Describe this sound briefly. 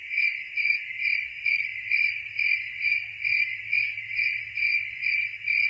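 Cricket chirping.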